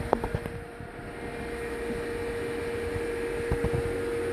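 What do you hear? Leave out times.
Hurco TM6 CNC turning center running under power: a steady machine and fan hum with a constant mid-pitched tone.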